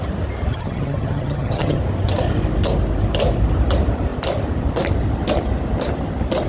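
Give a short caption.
Many sharp clicks and taps, typical of honor guard drill with metal-heeled boots and rifles on stone.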